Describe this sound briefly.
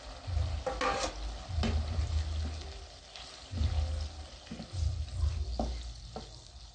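Vegetables in a yogurt-based sauce sizzling in a frying pan while a wooden spoon stirs and scrapes them in slow, regular strokes.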